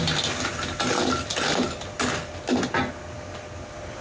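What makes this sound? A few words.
wok spatula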